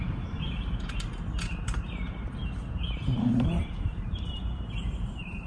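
Birds chirping over and over in the background, with a few light clicks of small screws and parts being handled on a car headlight housing about one to one and a half seconds in, and a short low murmur about three and a half seconds in.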